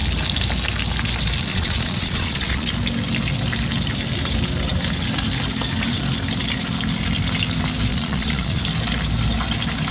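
Whole fish frying in hot oil in an aluminium wok: a steady sizzle with fine crackles.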